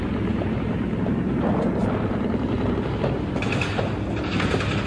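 Heavy military vehicles, trucks and tanks, rumbling along in a loud, steady low rumble, with a rougher hiss joining in from about three and a half seconds in.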